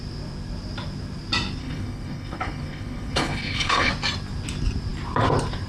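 A metal spoon clinking and scraping against a glass bowl while custard is spooned and spread, about half a dozen light, scattered clinks with the sharpest about three and a half seconds in.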